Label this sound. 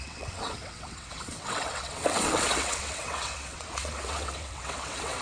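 dog swimming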